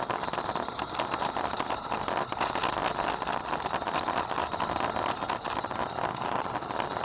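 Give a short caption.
A 16 mm scale garden-railway train on 32 mm gauge track, running along with a steady busy clatter of wheels over the rails.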